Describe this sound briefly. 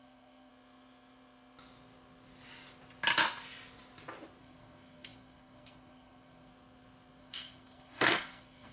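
Metal hand tools clinking and clattering on a workbench.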